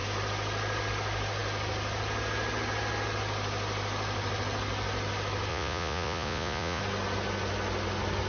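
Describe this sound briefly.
2014 Nissan Sentra SR's 1.8-litre four-cylinder engine started after a fresh oil and filter change.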